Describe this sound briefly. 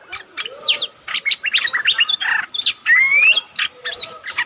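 Bulbuls calling.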